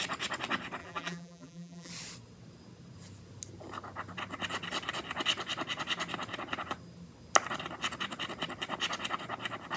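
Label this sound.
scratch-off ticket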